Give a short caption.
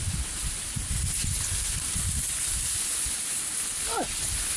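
Wind buffeting a phone microphone in uneven gusts over a steady high hiss.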